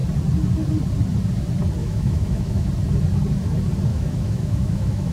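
Low, steady rumble of wind buffeting the microphone.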